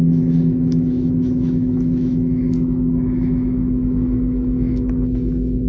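Horror film score: a low, steady drone of several held tones over a rumble, ringing on from a heavy gong-like hit just before, with a few faint clicks over it.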